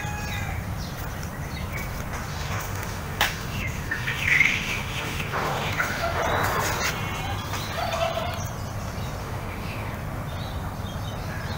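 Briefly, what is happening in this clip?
Domestic fowl calling now and then in short bursts over a steady low rumble.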